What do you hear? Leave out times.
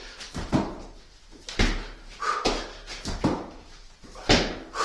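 A person doing burpees.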